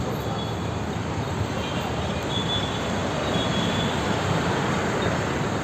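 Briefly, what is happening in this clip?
Steady din of city road traffic from the street below, with a few brief high-pitched tones.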